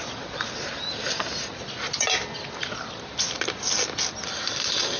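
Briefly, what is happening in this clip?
Eating sounds of people working through boiled crab and shellfish by hand: shells cracking, sucking and chewing, with scattered sharp clicks.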